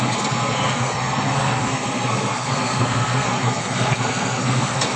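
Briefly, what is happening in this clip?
Steady low rumble and hiss of a gas stove burner heating a pot of simmering pork.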